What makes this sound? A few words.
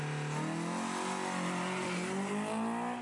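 rally car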